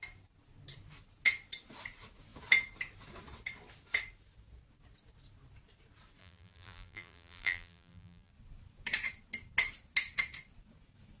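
Sharp, ringing clinks of kitchen dishware, in small clusters with pauses between them, as a glass jar is packed with roasted red peppers and garlic.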